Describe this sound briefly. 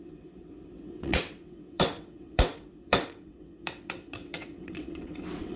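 Hammer blows on a hand punch driving a rivet hole through red-hot steel tong reins on an anvil.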